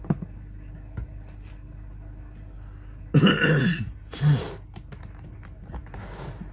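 A man coughing to clear his throat into his fist: one loud cough about three and a half seconds in and a shorter second one a second later.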